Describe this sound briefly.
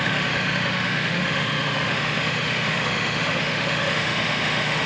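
Mahindra compact tractor's diesel engine running steadily while it works its front loader into a manure pile.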